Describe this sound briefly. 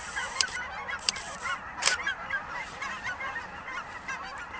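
A large flock of birds calling continuously, many short calls overlapping into one dense chatter.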